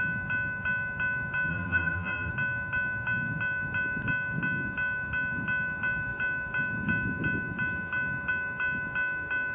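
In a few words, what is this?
crossing bell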